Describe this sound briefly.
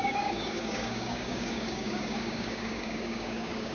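Road traffic: a vehicle engine runs steadily as cars go around the roundabout.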